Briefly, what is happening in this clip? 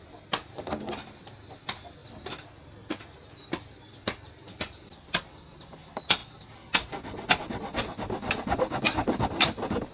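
Wood being worked by hand: sharp clicks and taps throughout.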